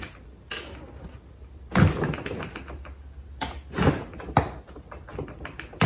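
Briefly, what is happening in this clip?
Small tool clicks and rattles as a long screwdriver works the oiler screws out of a chainsaw's plastic housing. They come in several short bursts of rapid ticking.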